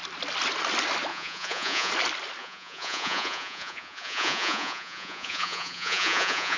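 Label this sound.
waves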